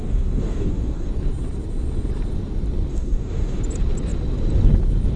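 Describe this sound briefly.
Wind buffeting the microphone of a camera on a tandem paraglider in flight: a steady low rumble of rushing air.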